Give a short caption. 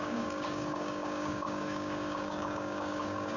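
Nespresso Momento coffee machine brewing a capsule: its water pump hums steadily, with a fine crackle of coffee flowing into the cup.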